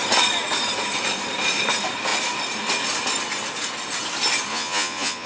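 Narrow-gauge Alishan Forest Railway work train's wagons rolling slowly past: steel wheels clicking and clanking over the rails, with thin high wheel squeal running through. The sound eases off near the end.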